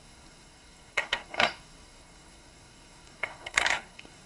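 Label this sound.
hop-up chamber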